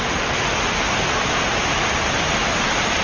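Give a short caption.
Waterfall water rushing: a steady, even hiss without break.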